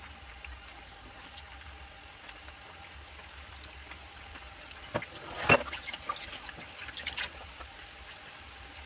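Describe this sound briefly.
Grated-potato balls deep-frying in hot oil in a pan.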